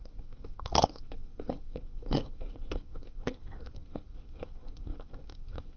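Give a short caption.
Close-up eating sounds: biting through the chocolate shell of a coconut-sprinkled, chocolate-covered marshmallow treat and chewing it, with many small crackles and wet mouth clicks.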